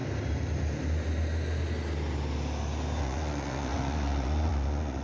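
Articulated city bus driving past close by: a low, steady engine rumble with road noise, growing loudest about four to five seconds in.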